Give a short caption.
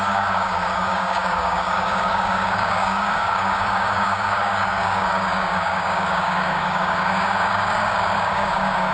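Quadcopter drone's motors and propellers whining steadily, picked up by the camera on board, the pitch wavering slightly as the drone flies.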